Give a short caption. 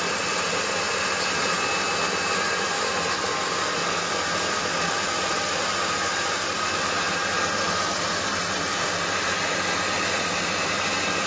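Small electric rice milling machine running as it mills rice, with the milled grain pouring from its outlet chute. It makes a steady, loud whirring hiss with a few faint steady tones in it.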